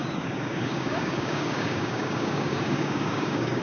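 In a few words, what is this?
traffic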